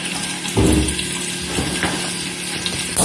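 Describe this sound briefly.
Chopped pork frying in a pan, sizzling under a glass lid, with scattered knocks and clinks of the lid, cutting board and plastic spatula against the pan.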